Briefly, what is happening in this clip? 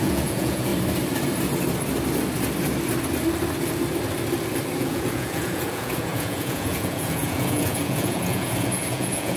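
Märklin H0 model trains running on the layout's track: a steady rumble of wheels and motors with fine rapid clicking over the rails.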